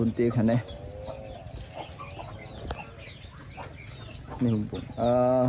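Chickens clucking softly, with short faint calls in a quiet stretch between bursts of talking.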